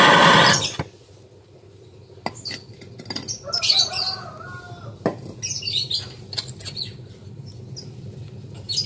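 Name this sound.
gas torch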